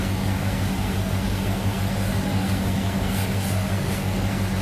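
A steady low electrical hum over an even hiss, with a few faint scratches of a pen drawing on paper about three and a half to four and a half seconds in.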